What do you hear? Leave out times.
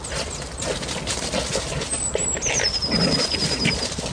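Two Boston terriers growling at each other as they play tug-of-war.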